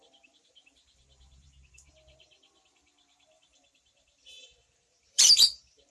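A light-blue lovebird gives one loud, harsh shriek near the end, over faint rapid high-pitched chirping that runs throughout.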